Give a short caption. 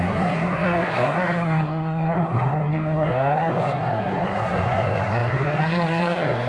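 Several old street cars racing on a dirt oval, their engines running hard and rising and falling in pitch as they accelerate and lift through the turns.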